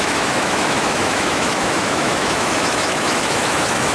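Steady, even hiss of outdoor background noise, with a few faint high chirps about three seconds in.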